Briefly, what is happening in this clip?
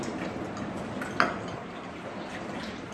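Spoon and fork clinking and scraping against ceramic bowls as Maggi noodles are eaten quickly, a few sharp clinks.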